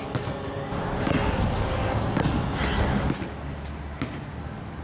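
Basketball being dribbled on a hard court: six separate bounces about a second apart, with the second and third the loudest.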